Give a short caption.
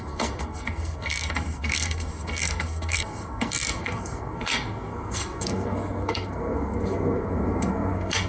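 Hand tools working a cartridge bottom bracket into a steel bicycle frame's shell.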